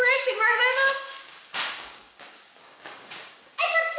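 A young person's voice for about the first second, held and gliding in pitch, then a few seconds of soft rustling as an apron is unfolded and shaken out.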